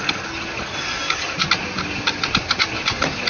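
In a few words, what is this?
wood lathe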